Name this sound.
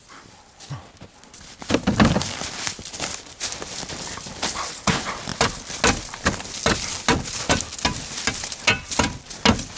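dog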